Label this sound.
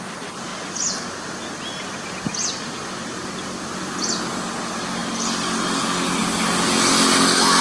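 vehicle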